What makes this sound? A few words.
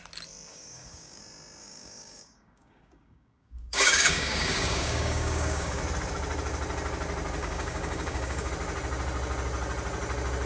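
motorcycle engine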